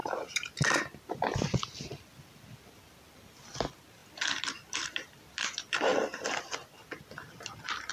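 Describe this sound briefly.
Small plastic toys rattling in a wooden box as they are rummaged through.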